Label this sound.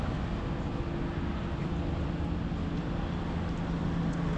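traffic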